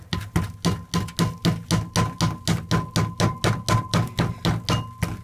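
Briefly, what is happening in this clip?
Hammer rapidly tapping a rubber seal into a greased VW T3 Vanagon wheel-bearing hub.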